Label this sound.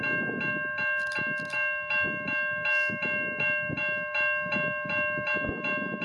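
level crossing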